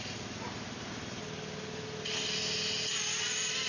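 Small motors of a toy foldable quadcopter drone spinning with a high-pitched whine: a short burst at the start, then spinning up again about two seconds in, louder about a second later.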